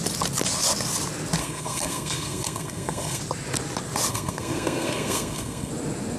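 Footsteps on stone paving: a handful of sharp, irregular taps, the loudest three spaced a second or so apart.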